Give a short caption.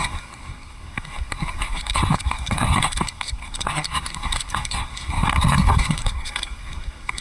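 Full-suspension mountain bike riding fast down a rough dirt trail: a steady rattle of chain and frame and tyre noise, broken by hard knocks as the bike hits bumps.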